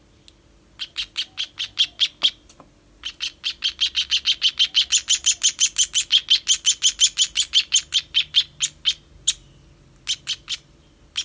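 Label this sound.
baby bird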